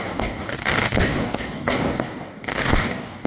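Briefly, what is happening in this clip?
Aerial fireworks going off.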